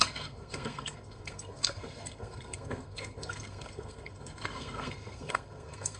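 A spoon stirring thick minestrone soup in a pressure cooker pot: faint sloshing of the soup with scattered light clicks of the spoon against the pot.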